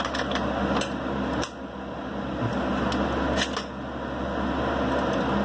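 Clicks of a polymer P-Mag being seated in and released from an AR-15 lower fitted with an ambidextrous magazine release: a few faint ticks near the start and a sharp double click a little past the middle, over a steady low hum.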